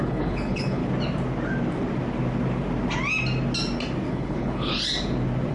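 Pet Alexandrine and Indian ringneck parakeets calling: a few short high chirps in the first second, then a loud squawk about three seconds in with a shorter one just after, and another rising squawk about five seconds in.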